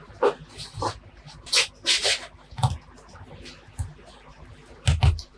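Hands working on a potted bonsai: short rustles of foliage and soil with light clicks, a longer rustle about one and a half seconds in, and a soft knock against the pot or bench near the end.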